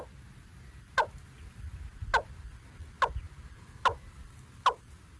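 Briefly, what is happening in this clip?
Watercock calling.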